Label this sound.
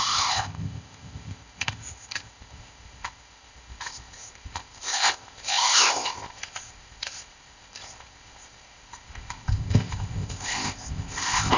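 RC car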